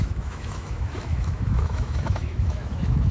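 Wind buffeting the microphone: a low rumble that swells and fades in gusts and drops away sharply near the end.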